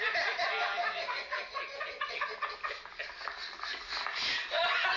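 Men laughing hard, mixed with bits of overlapping talk.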